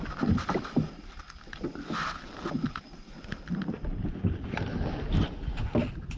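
Irregular knocks and light clatter in a small boat, with a few sharper knocks near the end.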